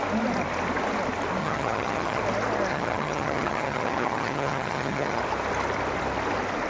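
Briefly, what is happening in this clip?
Steady rush of flowing canal water.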